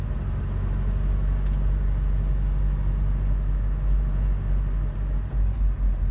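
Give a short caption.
Car cabin noise while driving in heavy rain.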